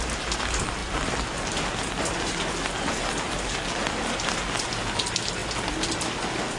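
Steady rain falling, a dense patter with many separate drops striking close by.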